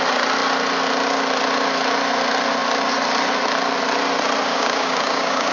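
Gas two-stage snowblower engine running steadily at working speed while the machine throws snow, with an even rushing noise over the engine's hum.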